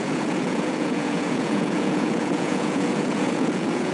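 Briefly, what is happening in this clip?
Car engine and tyre noise heard from inside the cabin while cruising at a steady speed: a constant drone whose pitch shifts slightly a few times.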